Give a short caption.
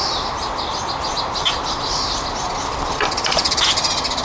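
Wild birds calling and chirping around a backyard feeder, with a few sharp taps and clatters.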